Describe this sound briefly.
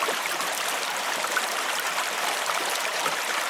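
Gentle creek flowing: a steady, even rush of water with fine trickling and splashing.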